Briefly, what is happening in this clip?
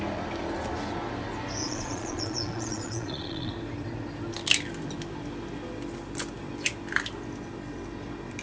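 Electric hand mixer whisking eggs in a glass bowl.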